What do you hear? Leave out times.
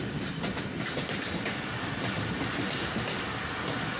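A passenger train coach running along the track, heard from inside the carriage: a steady rumble of the wheels on the rails, with many short clicks and knocks from the running gear.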